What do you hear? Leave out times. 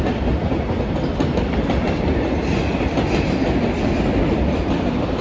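Locomotive-hauled regional express train passing below, its wheels running over the rails with a steady rumble and clatter.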